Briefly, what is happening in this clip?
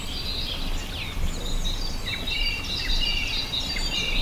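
Many songbirds singing at once in a spring chorus, quick chirps and short held whistles overlapping without pause, over a low steady rumble.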